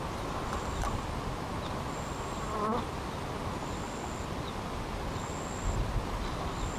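Wind buffeting the microphone as a low, uneven rumble. Over it, a faint short high chirp repeats about every second and a half, with a single click about half a second in and a brief falling call about two and a half seconds in.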